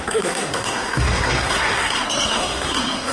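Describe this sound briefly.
Table tennis ball clicking off bats and table during play in a large hall, with short high pings at irregular intervals. Indistinct voices run through it.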